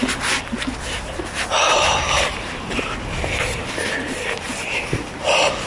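Two loud, breathy snorts or exhales close to the microphone, the first about one and a half seconds in and the second shortly before the end.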